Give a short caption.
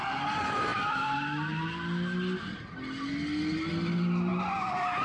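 Tyres squealing continuously as an Infiniti G-series sedan spins donuts.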